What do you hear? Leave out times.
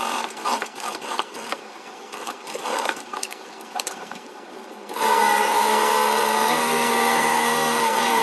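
Industrial sewing machine stitching in short start-stop runs.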